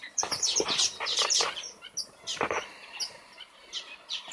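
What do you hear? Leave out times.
Small aviary finches and waxbills chirping and twittering, many short high calls overlapping throughout.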